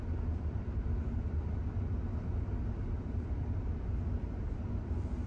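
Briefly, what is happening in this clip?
Steady low rumble of a bus riding along, heard from inside the cabin, with a few brief knocks or rattles.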